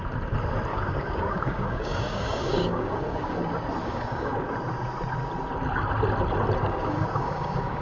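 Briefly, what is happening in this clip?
Scuba breathing through a regulator heard underwater.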